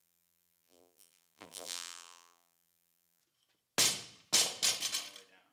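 A barbell with rubber bumper plates dropped onto a rubber gym floor about three and a half seconds in: a heavy bang, a second bang as it bounces half a second later, then a fading rattle of plates on the bar. A sharper thud with a ringing tail comes just before one and a half seconds in, during the power clean itself.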